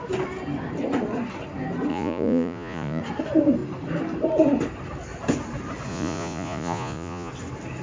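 Rock pigeons cooing over and over in low, bending calls as they fight, with a few sharp wing flaps.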